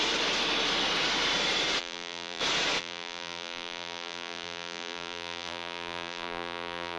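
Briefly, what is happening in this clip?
Steady engine and rotor noise inside the cabin of an air-rescue helicopter in flight, with a faint steady whine.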